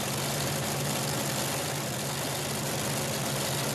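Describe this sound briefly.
Multi-engine modified pulling tractor running at full throttle under load, its engine pitch wavering up and down.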